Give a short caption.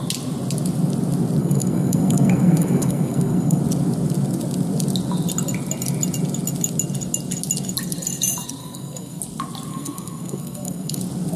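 Designed ambient soundscape: a low, steady noise bed with scattered small clicks and a few brief, faint high tones over it.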